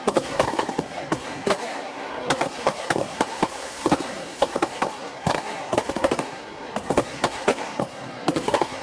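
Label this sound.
fireworks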